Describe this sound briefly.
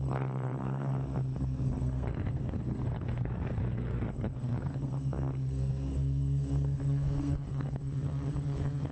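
Quadcopter's electric motors and propellers running in flight.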